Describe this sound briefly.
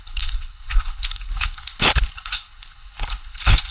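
Plastic shrink-wrap being torn off an iPhone box and crinkled close to the microphone: an irregular string of sharp crackles and clicks.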